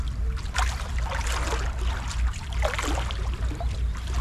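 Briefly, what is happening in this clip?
Small waves lapping and splashing against stone steps and a seawall, in irregular splashes over a steady low rumble.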